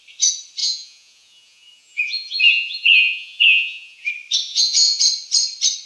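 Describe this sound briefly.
Small songbirds chirping and trilling in quick, high-pitched phrases, one run after another with short pauses between.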